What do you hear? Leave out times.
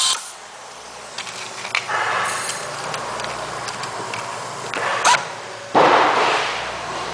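A 4080 spin-pull pneumatic-hydraulic rivet nut tool cycling several times as 1/4-20 stainless steel rivnuts are set in an aluminum plate: short bursts of air hiss with sharp clicks between them.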